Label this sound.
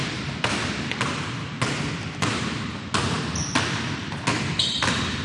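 basketball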